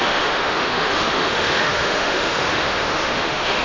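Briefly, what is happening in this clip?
Airbus A350-900's Rolls-Royce Trent XWB jet engines running steadily as the airliner rolls along a wet runway, an even noise mixed with the hiss of spray and rain.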